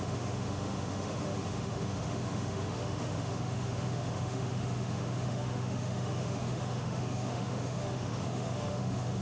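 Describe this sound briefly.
A motor vehicle's engine running steadily under way, a constant low hum with road noise and no break.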